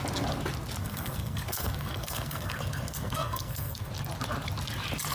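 Goat kids sucking water from feeding bottles: faint, irregular wet sucking clicks over a low steady hum.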